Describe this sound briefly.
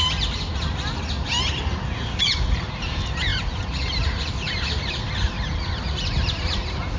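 Wild birds calling in the background.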